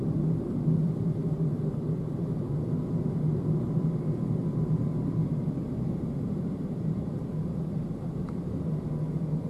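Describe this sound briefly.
Cabin noise of a moving car.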